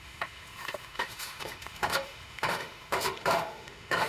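Steel spoon scraping and clinking against a steel plate and the aluminium pot's rim as fried ray fish pieces are pushed off the plate into the pot. Small clicks at first, then several louder ringing clinks about every half second in the second half, over a light sizzle.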